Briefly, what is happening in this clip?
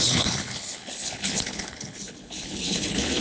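Battery-powered Thomas & Friends TrackMaster toy train running along plastic track.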